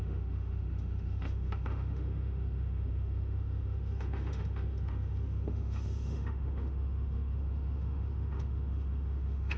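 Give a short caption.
Boat engine running, a steady low rumble. A few light clicks and rattles of tackle being handled break in now and then.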